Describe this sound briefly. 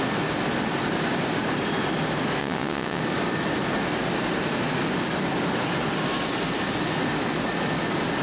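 No-twist welding wire coiling machine running: steady, loud machine noise with faint high whining tones held throughout.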